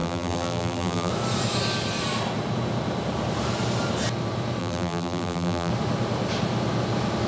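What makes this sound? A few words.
mechanical noise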